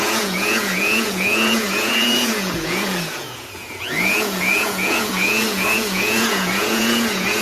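Handheld electric air blower blowing dust out of an open amplifier chassis, its motor whine wobbling up and down in pitch about twice a second. About three seconds in it eases off briefly and spins back up.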